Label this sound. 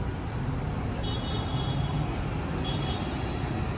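traffic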